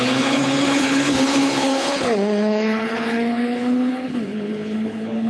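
KF1 racing kart's 125cc two-stroke engine running flat out with a high, buzzing whine. Its pitch sags slowly and briefly drops and recovers twice, about two and four seconds in, as the throttle is eased and reopened.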